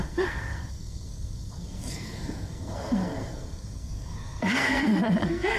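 Women laughing: a short laugh at the start, then a louder burst of laughter about four and a half seconds in, with quiet room tone between.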